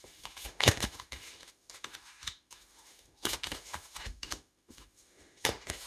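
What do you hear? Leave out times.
Tarot cards being shuffled and dealt onto a table: irregular short snaps, flicks and slaps of card stock, coming in small clusters.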